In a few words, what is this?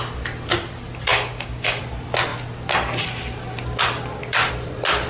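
slime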